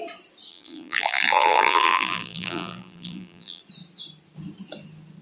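Thick, frothy lassi poured from a steel bowl into a glass tumbler. The pour splashes loudest between about one and two seconds in, then goes faint.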